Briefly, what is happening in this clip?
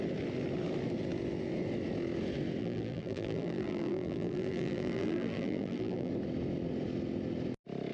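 Yamaha four-stroke dirt bike engine heard close up from onboard while riding, revving up and falling back as the rider accelerates and shifts.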